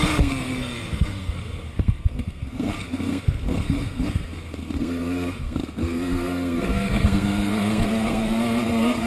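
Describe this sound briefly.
Motocross bike engine heard from on the bike, running at low revs.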